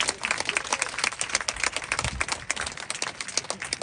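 A crowd of spectators applauding: many hands clapping in a dense, steady patter.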